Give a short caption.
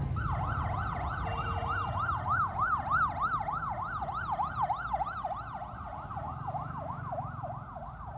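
Emergency vehicle siren in street traffic.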